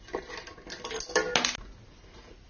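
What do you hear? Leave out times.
Metal clicks and clinks from hand tools, a ratchet wrench and a crank puller, working a bicycle crank arm off its square-taper bottom bracket spindle.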